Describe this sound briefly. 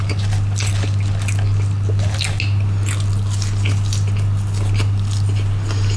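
A person biting and chewing fried popcorn chicken, with irregular small crunches and mouth clicks over a steady low hum.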